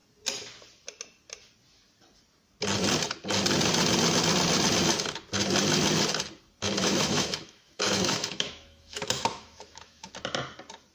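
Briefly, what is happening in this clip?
Domestic electric sewing machine stitching felt, running in four bursts.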